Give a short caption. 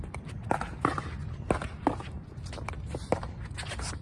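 Pickleball paddles striking a hard plastic outdoor ball in a fast rally: about six sharp pops at uneven spacing, the ball going back and forth across the net.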